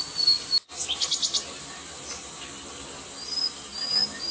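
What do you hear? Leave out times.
Tropical forest ambience: a steady high-pitched drone of insects, with birds chirping and trilling on and off throughout.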